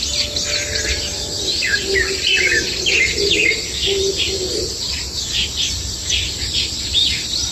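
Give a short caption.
A dawn chorus of many birds chirping and singing at once.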